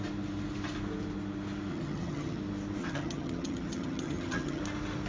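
Kone MonoSpace machine-room-less traction lift car travelling between floors: a steady hum with a constant tone over a low rumble, and a few faint ticks and rattles.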